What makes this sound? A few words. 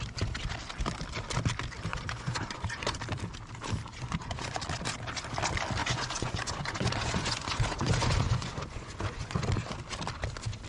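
puppies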